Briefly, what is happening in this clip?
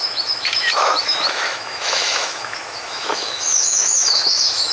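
Small songbirds calling in the trees.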